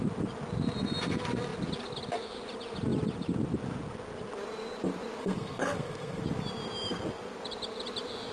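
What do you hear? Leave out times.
Honeybees buzzing steadily in a cloud around an open hive, with a few sharp knocks as the wooden hive cover and boxes are handled.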